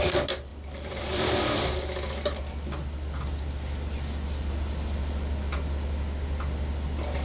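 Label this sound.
sewing machine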